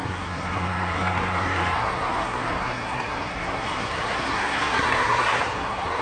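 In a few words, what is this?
road traffic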